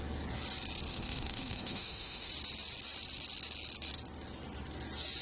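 Cicadas held in a dog's mouth buzzing in a harsh, high hiss: the distress buzz of captured cicadas. The buzz runs for about four seconds, breaks off briefly, then starts again near the end.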